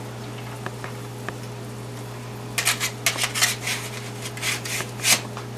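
Short crinkly rustling and a dozen or so sharp clicks, starting about three seconds in and lasting about two and a half seconds, from handling the pan of baked ribs, over a steady low hum.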